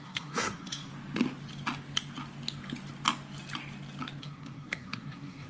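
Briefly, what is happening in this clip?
Close-up chewing of peanuts and hard-boiled egg, with many small crunches and mouth clicks, over a steady low hum.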